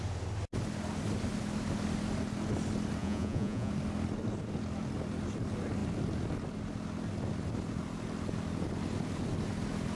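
Riverboat engine running with a steady drone, over the rush and splash of water churning along the moving hull. The sound cuts out for an instant about half a second in, and the engine note is higher after it.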